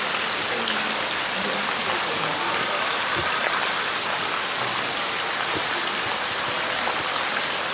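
Steady hiss of falling rain, with one faint tap about three and a half seconds in.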